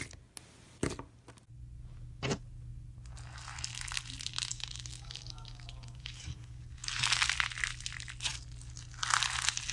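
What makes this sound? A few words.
slime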